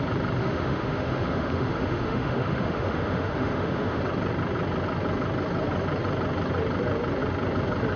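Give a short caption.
Heavy truck diesel engines running steadily at low speed.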